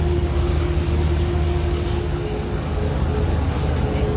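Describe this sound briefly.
Boat's engine running steadily.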